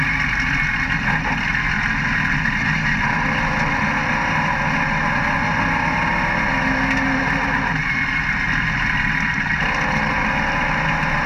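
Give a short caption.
Dirt-track race car engine at racing speed, heard from inside the cockpit: loud and continuous, its pitch rising and falling as the driver gets on and off the throttle through the turns, with wind and chassis rattle underneath.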